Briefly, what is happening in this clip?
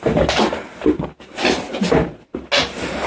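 Neapolitan mastiff nosing at its puppies close to the microphone: a quick, irregular run of short snuffling and rustling noises, with a couple of brief pauses.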